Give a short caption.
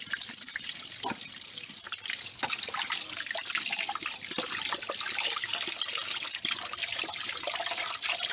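Water running from a tap and splashing over raw whole chickens as they are rubbed and rinsed by hand, with uneven spattering onto a tray below.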